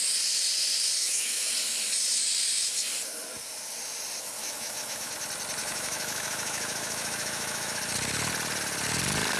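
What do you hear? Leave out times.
LEGO vacuum engine running flat out: a fast, dense clatter of plastic pistons and valves over a steady rush of air. It starts with a loud hiss.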